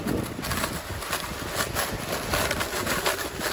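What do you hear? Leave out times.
Sliding fast down a thin, grassy snow cover: a steady rough scraping hiss of snow under the ride, broken by many short bumps and crunches, with wind buffeting the microphone.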